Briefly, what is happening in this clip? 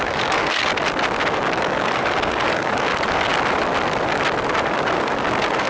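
Steady wind rush buffeting the microphone of a camera on a moving bicycle, a loud even noise that swells a little a couple of times.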